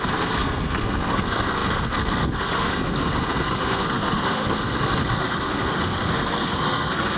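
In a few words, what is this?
RC helicopter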